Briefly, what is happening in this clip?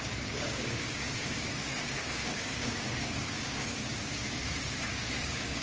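Heavy downpour of rain splashing onto a concrete courtyard floor, a steady dense hiss without let-up.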